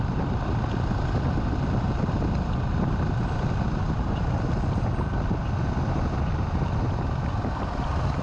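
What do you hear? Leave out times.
Steady wind rush over the microphone mixed with the running of a Suzuki S40's single-cylinder engine, cruising at an even road speed.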